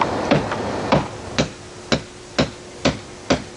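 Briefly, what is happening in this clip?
Hammer nailing into a roof's fascia board: a few scattered blows.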